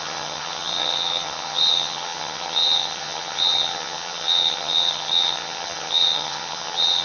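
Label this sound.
whistle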